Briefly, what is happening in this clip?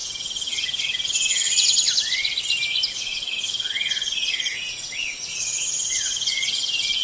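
Insect chorus.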